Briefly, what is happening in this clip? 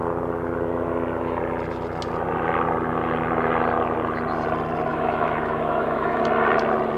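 Jet engines of a Xian Y-20A Kunpeng four-engine transport running with a steady whine.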